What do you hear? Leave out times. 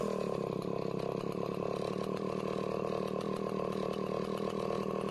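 Stihl 041AV chainsaw's 61cc long-stroke two-stroke engine running at full throttle through a cut in a log, its pitch wavering under the load.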